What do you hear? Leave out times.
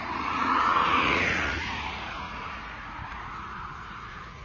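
A vehicle passing by.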